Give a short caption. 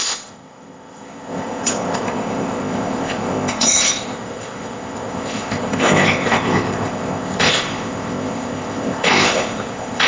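MIG welder tacking the corners of 1-inch, 1/8-inch-wall steel square tubing.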